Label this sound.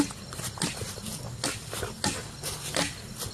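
chopping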